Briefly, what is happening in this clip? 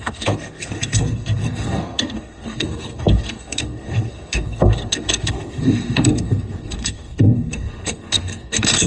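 Irregular clicks, knocks and rustling as faucet supply hoses and their metal fittings are handled and fed through a sink cabinet.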